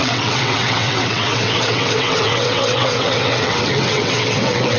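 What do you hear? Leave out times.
Electric fish scaler running with a steady motor hum as its rotating metal head scrapes the scales off a whole salmon.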